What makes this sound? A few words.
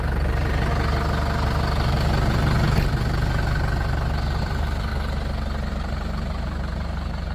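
tractor engine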